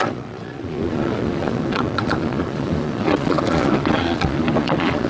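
A test light's alligator ground clip and lead being handled and clipped onto metal under a car's dash: a few separate light clicks and rattles over steady low background noise.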